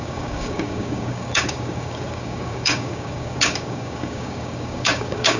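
Elecraft K3 transceiver's relays clicking as it switches bands: five sharp single clicks spaced a second or so apart, one of them a quick double.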